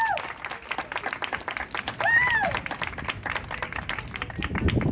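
Audience applauding with dense hand clapping that thins out near the end. A high voice calls out over the clapping at the start and again briefly about two seconds in.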